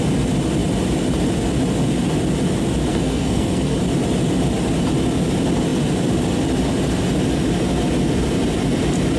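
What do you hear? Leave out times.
Steady low cabin roar of an airliner in flight, jet engine and airflow noise heard from a window seat.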